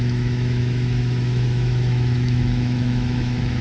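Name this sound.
SUV engine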